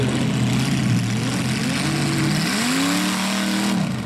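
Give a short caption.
Mega trucks' big engines revving up and down as they drive through a mud pit, the pitch climbing and dropping again and again.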